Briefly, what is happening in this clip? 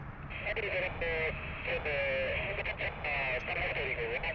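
ShinMaywa US-2 amphibian's four turboprops running as it taxis, a steady low propeller drone.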